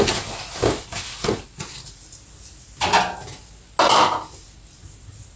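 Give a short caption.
Laundry being handled and loaded into a front-loading washing machine: fabric rustling with scattered knocks and clinks.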